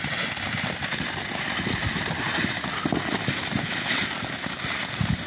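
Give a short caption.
Ground fireworks fountain spraying sparks: a steady rushing hiss with scattered crackling pops, a few of them louder.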